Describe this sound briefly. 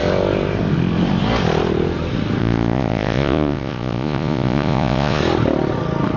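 Motocross bike engine revving hard, its pitch climbing and dropping again and again as the throttle is opened and shut.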